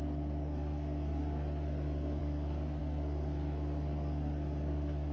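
An engine idling steadily at an even pitch.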